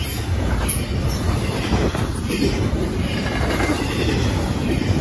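Freight train of double-stack intermodal container well cars rolling past close by: a steady, loud rumble of steel wheels on the rails.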